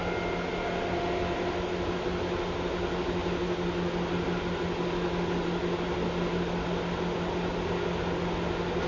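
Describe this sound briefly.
Seibu 2000 series electric train running.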